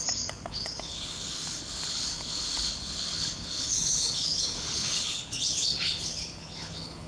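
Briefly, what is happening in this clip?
A few quick clicks of the e-bike LCD display's buttons being pressed.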